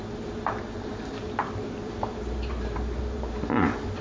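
A man biting into and chewing a slice of soft homemade white bread, with a few faint mouth clicks over a steady room hum. About three and a half seconds in comes a short 'mm' falling in pitch.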